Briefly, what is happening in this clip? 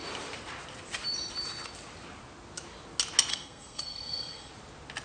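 Spark plug socket and extension bar being turned by hand to thread a new spark plug into the cylinder head.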